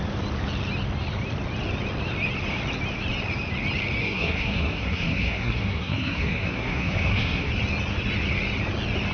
Unnamed Road, Gdańsk, Poland - Mewia Łacha 3
Mewia Łacha 3
August 2017